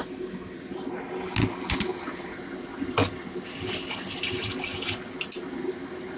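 Kitchen clatter of metal pots and a pot lid: a few sharp knocks and clinks, with a short hiss in the middle, over a steady low hum.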